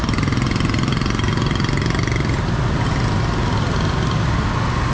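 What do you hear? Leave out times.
Steady street-traffic noise of motorbikes and cars, heard from a moving motorbike among them: an even mix of engines and road rumble, strongest at the low end.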